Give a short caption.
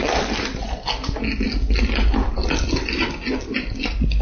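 Close-miked chewing of a mouthful of pizza crust: an irregular run of wet mouth clicks and crackles.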